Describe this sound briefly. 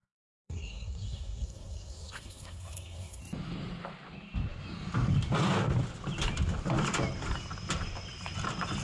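Rustling, bumping and irregular knocks of a handheld action camera being moved about outdoors, over a low rumble of wind on the microphone.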